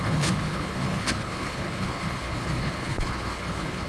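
Steady, even hiss of room noise in a large hall during silence, with one sharp click about three seconds in.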